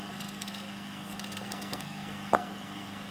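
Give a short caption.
Small knife peeling an unripe mango: scattered short scrapes and clicks of the blade on the skin, over a steady low hum.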